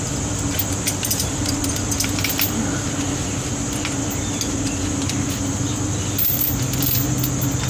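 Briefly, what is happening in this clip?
Metal hand tools and parts clinking and tapping in scattered, irregular bursts, over a steady high insect drone.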